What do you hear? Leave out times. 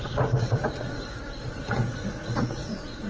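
Hand-cranked bucket honey extractor spinning comb frames in its wire basket, with a rhythmic rattle and clatter of the crank, frames and metal basket, while honey is spun out of the combs.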